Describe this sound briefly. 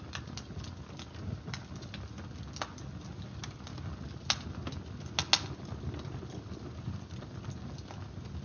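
Wood fire crackling.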